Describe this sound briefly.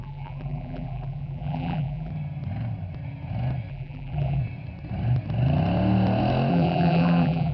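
A mega truck's engine revving up and down over and over as it drives around a dirt arena.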